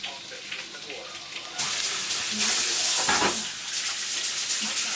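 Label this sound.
water tap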